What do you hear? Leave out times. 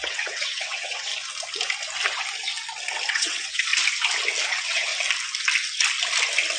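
Steady splashing and trickling of water in a concrete fish pond, where a dense crowd of tilapia, gourami and climbing perch churn the surface.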